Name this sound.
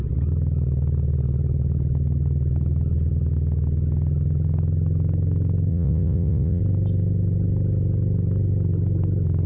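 motorcycle engine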